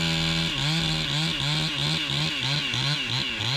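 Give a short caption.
Two-stroke chainsaw running hard, cutting through a Siberian elm trunk, its engine note wavering up and down again and again as it works in the cut.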